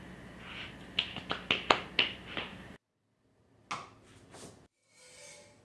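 Raw rolled chapati dough slapped from hand to hand, about eight sharp slaps in quick uneven succession. After a cut, a single click and then a soft hiss as the chapati cooks on the hot pan.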